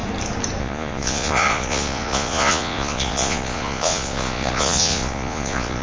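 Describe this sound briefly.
Metal spoon clinking and scraping on a metal tray while eating rice, a few scattered clicks over a steady low background hum.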